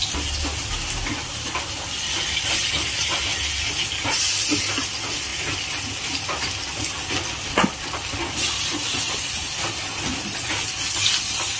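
Besan-battered water lily flower fritters sizzling in hot oil in a kadai, a steady frying hiss with small crackles and one sharper pop about seven seconds in.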